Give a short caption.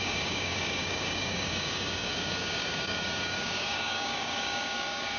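A 1988 Carrier International Series 27,500 BTU through-wall air conditioner running in cooling mode, its Toshiba rotary compressor working: a steady rush of fan air with a constant hum and whine beneath.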